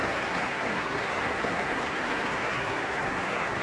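Large theatre audience applauding at the close of the opera: dense, even clapping at a steady level.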